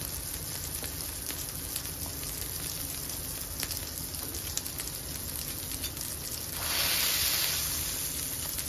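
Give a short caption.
Beef burger patty sizzling steadily in hot fat in a cast-iron skillet.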